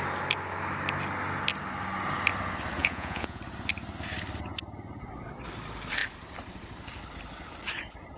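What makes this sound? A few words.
truck engine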